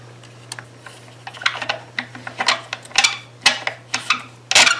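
T-handle hex key driving the screws that hold the lid on a Milwaukee router's motor housing: a run of irregular clicks and scrapes of metal on the housing, getting louder toward the end, over a steady low hum.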